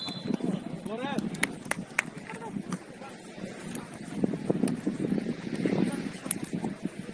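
Seven-a-side football match on artificial turf: players calling to each other over a patter of running footsteps, with a few sharp knocks about one and a half seconds in. A referee's whistle blast cuts off right at the start.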